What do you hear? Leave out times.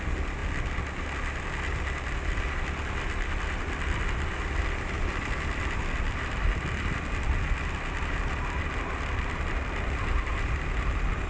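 Steady running noise of a motor vehicle travelling along a road: a continuous low rumble with a hiss above it, getting slightly louder through the stretch.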